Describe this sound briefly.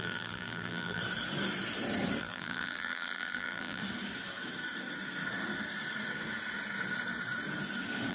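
American Flyer 740 motorized toy handcar running laps on its track: a steady high whine from its small electric motor and gearing.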